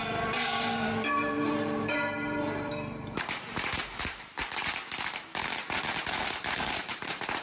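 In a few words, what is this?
gong, firecrackers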